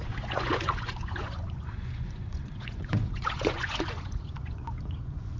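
A hooked largemouth bass thrashing and splashing at the water's surface beside a kayak. There are short bursts of splashing about half a second in and again around the middle, over a steady low rumble.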